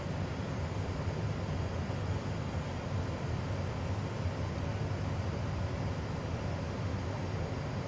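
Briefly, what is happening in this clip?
Steady low rumble of an Airbus A320 full flight simulator's cockpit sound: simulated engine and airflow noise, with engine number one shut down after a flameout.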